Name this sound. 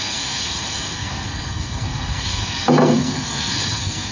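hiss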